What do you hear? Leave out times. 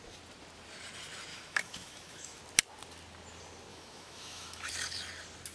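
A fishing rod and spinning reel being handled: about five sharp clicks spread out over quiet creekside background.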